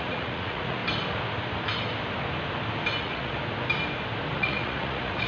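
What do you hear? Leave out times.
Street ambience: a steady wash of traffic noise with indistinct voices in the background.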